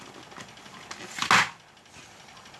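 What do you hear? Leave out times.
Cardboard packaging and a plastic power bank being handled: light taps, scrapes and small clicks.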